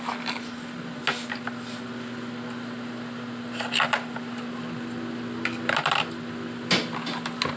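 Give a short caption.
Makeup pencils, brushes and small plastic cosmetic tubes clicking and knocking as they are set into the compartments of a plastic organizer caddy.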